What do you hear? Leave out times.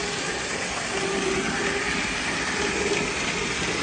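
Lego Power Functions toy train running laps on plastic track: a steady small electric motor hum that rises and falls slightly in level.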